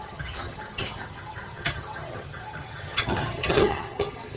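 Metal spatula scraping and clinking against an aluminium kadai as mushroom curry is stirred, with a few sharp clicks, then a louder clatter of metal cookware about three seconds in.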